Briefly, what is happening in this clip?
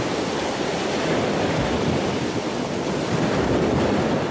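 Small waves washing onto a sandy shore.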